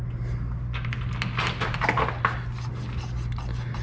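Steel parts on a metal lathe handled by hand: light scraping and clicking of metal on metal, mostly between about a half and two and a half seconds in, over a steady low hum.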